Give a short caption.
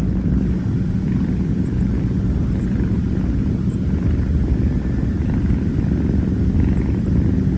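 Young tabby kitten purring steadily.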